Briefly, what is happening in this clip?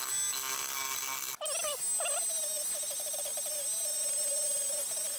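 Rotary tool (Dremel) grinding the rough edges of a 3D-printed plastic part. The sanding band meets the plastic in short repeated strokes.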